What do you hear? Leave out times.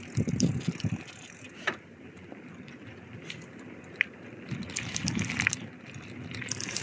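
A bicycle being ridden, heard from the rider: irregular low rumbles of wind on the microphone, with scattered clicks and rattles from the bike.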